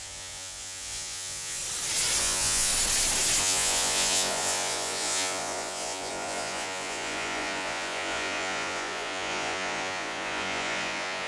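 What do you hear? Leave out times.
Steam locomotive 34067 Tangmere, a Bulleid Battle of Britain class Pacific, approaching at speed with a train.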